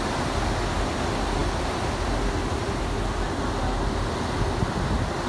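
Steady wind with a low, even rumble, typical of being on the deck of a ship under way, and wind buffeting the microphone.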